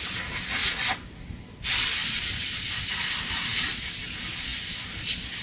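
Can of compressed air hissing as it is sprayed through a thin straw into an opened smartphone, cutting out briefly about a second in and then resuming steadily.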